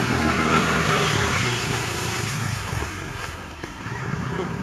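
Engine of a passing motor vehicle, rising to its loudest about a second in and then fading away, with another engine coming up near the end.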